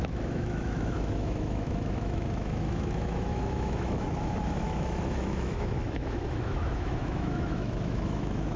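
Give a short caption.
Go-kart engine running hard from the driver's seat, its pitch rising on the straights and dropping into the corners, over and over through the lap, with other karts running close ahead.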